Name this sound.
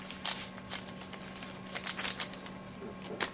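card pack wrapper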